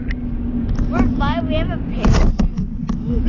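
Wind buffeting the microphone high up on a parasail, with a loud crackling gust about two seconds in, under a steady low hum. Short high vocal exclamations come and go several times.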